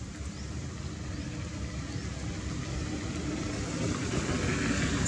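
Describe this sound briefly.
A motor vehicle's engine runs as a low, steady hum that grows steadily louder.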